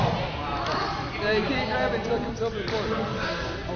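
A basketball being dribbled on a hardwood gym floor, with a strong bounce right at the start, under steady chatter of voices in the gym.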